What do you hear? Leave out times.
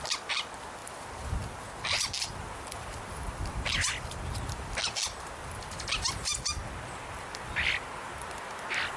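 A common starling pecking at a suet ball in a wire-cage feeder: irregular sharp taps of its beak, often in short clusters.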